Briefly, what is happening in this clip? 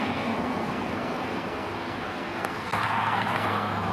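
Ryanair Boeing 737 jet engines running at takeoff power as the airliner rolls down the runway.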